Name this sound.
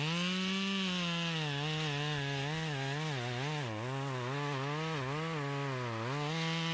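chainsaw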